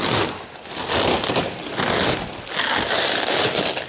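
Plastic stretch wrap crinkling and rustling in irregular bursts as it is pulled and peeled off a packaged rooftop tent.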